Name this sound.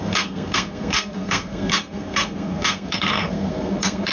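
hammer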